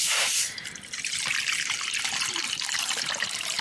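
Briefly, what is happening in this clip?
Water running and trickling steadily.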